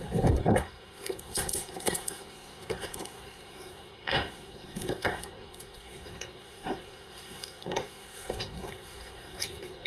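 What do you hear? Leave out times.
Irregular knocks and clicks as the pieces of an old drawknife are handled on a wooden tabletop: the rusty iron blade and tang, wooden handle sleeves, and small metal ferrules and rings tapping together and being set down.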